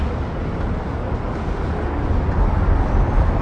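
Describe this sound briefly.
City street ambience: a steady low rumble of road traffic, with a couple of faint clicks.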